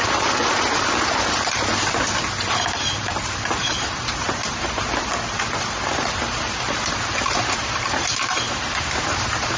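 Hands handling e-bike wiring and plastic plug connectors: rustling at first, then scattered light clicks, with a quick run of clicks near the end, over a steady low hum.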